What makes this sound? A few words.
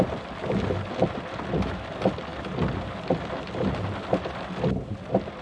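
noise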